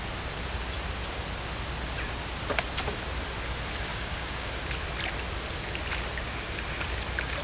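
Steady open-air hiss and low rumble from the boat on the lake, with a couple of light knocks about two and a half seconds in as the fishing rod and tackle are handled.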